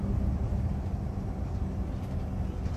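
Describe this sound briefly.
Inside a Setra S 416 GT coach at highway speed: steady rumble of its Mercedes-Benz OM457 inline-six diesel and the road.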